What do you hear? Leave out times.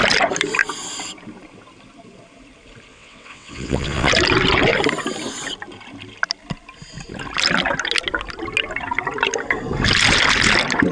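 Scuba diver breathing on an open-circuit regulator, heard underwater.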